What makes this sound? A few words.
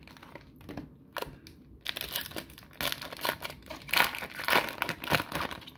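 foil wrapper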